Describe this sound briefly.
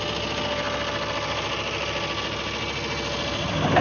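Circular sawmill running with its tractor engine chugging steadily as the saw blade cuts through a log.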